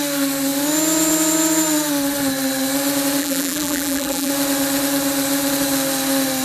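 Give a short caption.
QAV250 miniquad's electric motors and propellers buzzing, picked up by the camera mounted on the quad, the pitch sliding up and down as the throttle changes, with a steady high whine above it.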